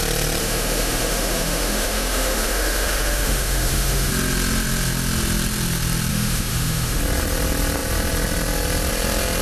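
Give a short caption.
Sport motorcycle engine heard from an onboard camera as the bike is ridden at speed.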